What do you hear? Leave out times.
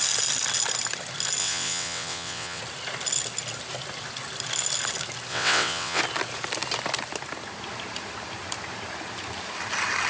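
Water trickling over rocks in a stream.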